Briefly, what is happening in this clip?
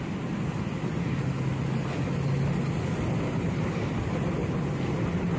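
Moving walkway running with a steady low mechanical hum, under a steady high hiss of ventilation.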